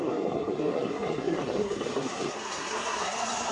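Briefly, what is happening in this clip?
Twin-engine business jet flying low overhead on landing approach with its gear down: steady loud engine noise.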